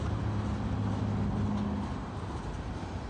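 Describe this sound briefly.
Freight train of tank cars and covered hopper cars rolling past, a steady rumble and clatter of steel wheels on the rails.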